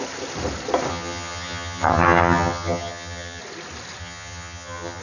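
Onions, garlic and ginger frying in hot ghee in an aluminium pot, stirred with a metal spatula. A little over one and a half seconds in, one sudden loud knock of the spatula on the pot with a burst of sizzling that dies away within about half a second.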